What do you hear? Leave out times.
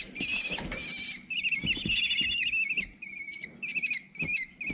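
Kestrel chicks calling loud and close in the nest box.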